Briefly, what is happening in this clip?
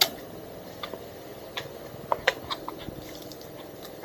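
Irregular sharp clicks and taps from someone walking with a handheld camera: footsteps and handling noise.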